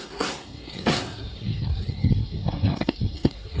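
Irregular rustling and crackling of dry, matted grass being trodden and brushed, with a string of short crunches about halfway through.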